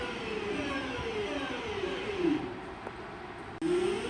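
Class 323 electric multiple unit accelerating away from the platform, its traction motors whining in several tones that slide down in pitch, then a new whine rising near the end.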